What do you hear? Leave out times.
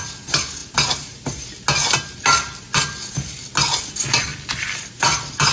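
Steel spoon stirring and scraping urad dal and black peppercorns roasting in a stainless steel pan.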